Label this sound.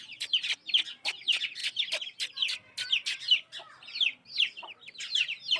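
parakeet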